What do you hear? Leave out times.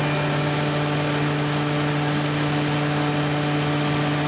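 Cummins GTA28 natural-gas engine of a 500 kW standby generator set running at a steady speed.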